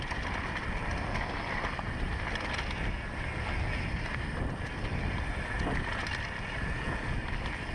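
Mountain bike rolling fast down a dirt singletrack: steady wind rush on the microphone over the rumble of the tyres on the dirt, with a few short knocks from the bike over the ground.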